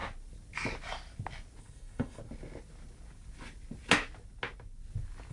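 A child's rubber rain boot knocking and scuffing on a wooden floor as a toddler tries to push his foot into it: a run of irregular short knocks, the sharpest about three and a half seconds in.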